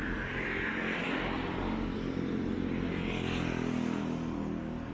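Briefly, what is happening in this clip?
City street traffic.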